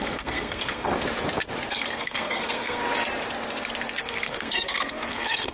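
Light clicks and scrapes of a screwdriver working metal parts on a 1948 Farmall H engine, with high-pitched chirping in the background.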